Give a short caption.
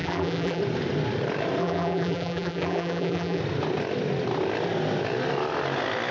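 Several Honda CRF four-stroke dirt-bike engines revving hard together as the riders circle inside a steel mesh globe of death. Their overlapping engine notes rise and fall.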